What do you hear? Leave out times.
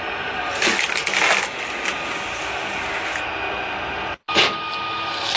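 Screw log splitter driven by a 7.5 kW low-speed electric motor, running with a steady hum while its threaded cone bores into logs.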